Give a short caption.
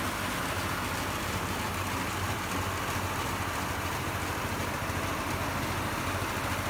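Engine-driven Tân Việt rice threshing machine running steadily with a constant low drone while bundles of rice stalks are fed into its threshing drum.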